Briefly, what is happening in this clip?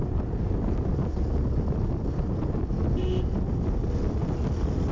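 Wind buffeting the microphone on a moving motorcycle: a loud, steady rush over the bike's running and road noise.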